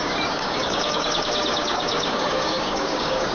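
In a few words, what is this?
bird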